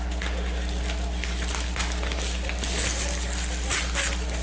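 Packaging crinkling and rustling with scattered small clicks as a parcel is opened by hand, a few louder crackles about two and a half to three and a half seconds in. A steady low hum runs underneath.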